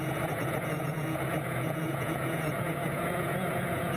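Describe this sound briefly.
RC boat's motor and propeller running steadily with a low hum and water noise, muffled as through a camera's waterproof housing.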